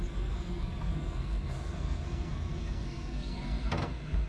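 A 5-ton electric forklift at work: a steady low hum from its motors and hydraulics as the mast and fork carriage move. A short sharp noise stands out about four seconds in.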